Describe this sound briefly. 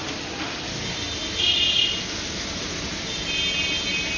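Chicken pieces deep-frying in a large steel karahi of bubbling oil, a steady sizzle.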